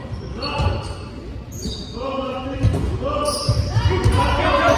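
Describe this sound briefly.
Basketball bouncing on a sports-hall floor in irregular thuds that echo in the large hall, with players' voices calling over them.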